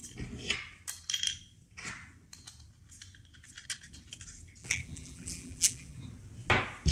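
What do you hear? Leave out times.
Metal bolts, washers and nuts clicking and clinking, and wooden parts knocking, as hardware is fitted by hand through a wooden plate and pulleys; irregular separate clicks throughout.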